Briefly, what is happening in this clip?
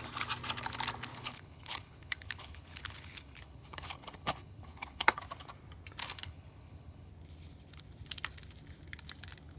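Plastic blister and cardboard packaging of a trading-card box being torn open and handled.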